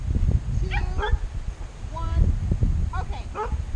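A dog giving short yips or barks in three brief clusters: about a second in, just after two seconds, and around three seconds in.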